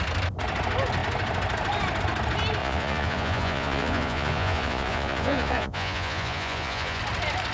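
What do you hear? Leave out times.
Location sound of farm tractors running in a slow convoy, a steady engine drone under the indistinct voices of a roadside crowd.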